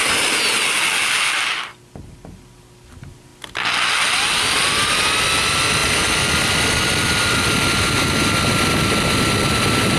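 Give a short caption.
Power drill with a 5/64-inch bit boring pilot holes into the back of a wooden dresser.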